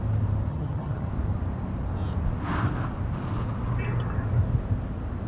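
Low steady hum of a car engine idling, heard from the car, with a brief rustle about two and a half seconds in.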